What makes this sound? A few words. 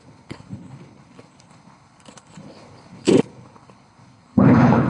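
firecracker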